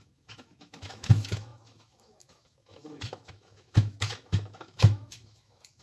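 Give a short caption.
Clicks and knocks from handling the plastic case of a Philco portable CD boombox while its last screws are fitted with a screwdriver.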